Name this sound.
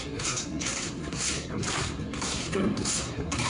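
grout float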